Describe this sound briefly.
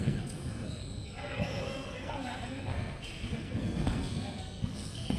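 A basketball bouncing on a hardwood court during play, with repeated knocks and players' voices, echoing in a large hall.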